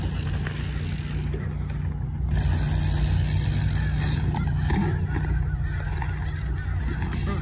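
Mountain bike tyres rolling over a dirt pump track, with one short, loud honk-like call about four and a half seconds in and fainter calls near the end.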